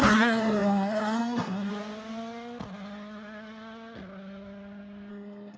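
Ford Puma Rally1 rally car's 1.6-litre turbocharged four-cylinder launching from the stage start and accelerating away. It changes up through the gears three times and fades steadily as it pulls into the distance.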